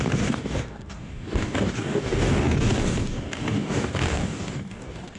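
Plastic garbage bags rustling and crinkling as they are pushed about in a dumpster, with a few light knocks.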